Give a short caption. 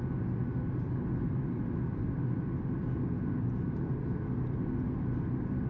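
Steady cabin noise inside a Boeing 737 MAX 8 in flight: an even, deep rumble of its CFM LEAP-1B engines and the airflow past the fuselage, with a few faint steady hums.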